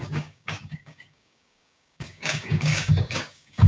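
Handling noise from a handheld microphone as it is passed from one man to another. It comes as irregular rustles and bumps, with a longer stretch of rubbing past the middle and a sharper knock near the end.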